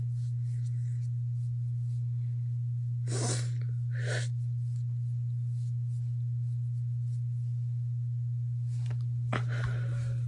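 Steady low electrical hum, with a person sniffing twice through a runny nose about three seconds in, and a few faint clicks near the end.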